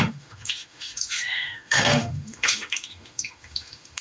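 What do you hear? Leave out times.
Brik pastry frying in shallow hot oil in a pan: a sizzle with irregular crackles and pops.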